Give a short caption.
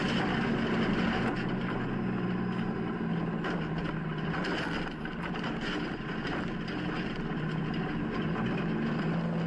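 Freightliner plow truck's diesel engine running under load, its pitch stepping up and down as the speed changes, over a steady rushing noise from the plow blade moving snow.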